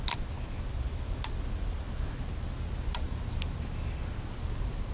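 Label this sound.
fishing reel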